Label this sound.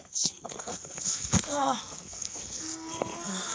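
farm animal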